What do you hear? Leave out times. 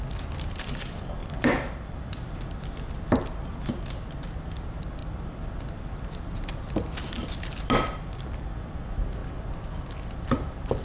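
Baking parchment crinkling and rustling under hands pressing, stretching and rolling out pizza dough on a wooden board. A few sharp knocks stand out.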